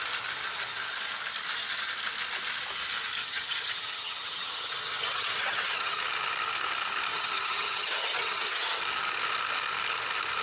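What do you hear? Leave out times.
Plarail toy railroad terminal being worked by hand: several short bursts of plastic clacking and clatter as its levers and buttons are pressed and toy cars are moved along and down its ramp, over a steady mechanical whir of small toy gears.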